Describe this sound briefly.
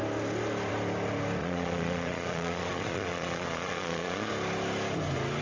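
Engines of lifted Chevrolet pickup trucks revving hard in a mud bog, the pitch climbing and dropping again and again as the tyres dig through the mud.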